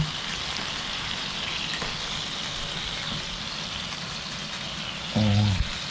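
Halved lobsters sizzling steadily on the hot ribbed plate of a George Foreman electric grill.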